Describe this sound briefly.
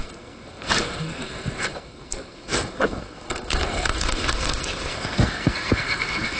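Fishing rod and reel being cast and worked from a boat.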